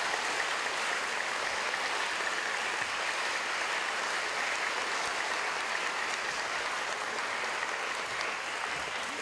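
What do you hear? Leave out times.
Concert audience applauding at the close of a string orchestra performance.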